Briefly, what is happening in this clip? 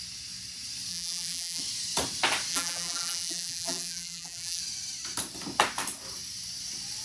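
VEX IQ robot's motors and plastic gear trains running with a steady high whirring hiss as it drives and tips up onto the low hanging bar.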